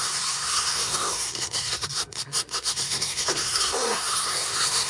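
Conventional fishing reel's drag paying out line with a steady high buzz and bursts of rapid clicks as a hooked fish runs, stripping line until the angler is nearly out of it. A low steady engine hum lies underneath, with a few short voices.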